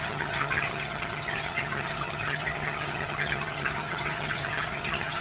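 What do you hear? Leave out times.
Aquarium pump running with a steady hum, with water bubbling and trickling in small crackles over it.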